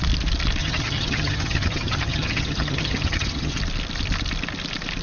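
Wind buffeting the microphone, a steady rumbling hiss, with many small crisp crackles as a crunchy fried shrimp fritter is broken apart and eaten.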